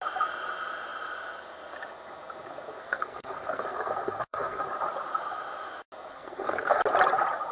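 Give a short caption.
Scuba diver's breathing heard underwater.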